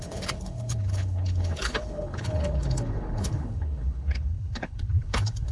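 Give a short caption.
Radiator being handled and fitted into a crosskart's steel tube frame.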